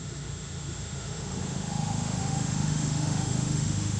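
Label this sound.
vehicle engine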